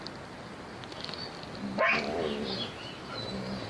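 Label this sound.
cat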